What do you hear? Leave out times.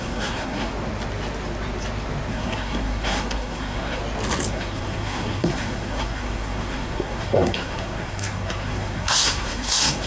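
Close-up eating sounds: chewing and biting into crispy fried lumpia shanghai.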